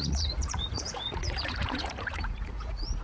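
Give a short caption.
Small songbirds chirping again and again over the low rumble of river current around a drift boat.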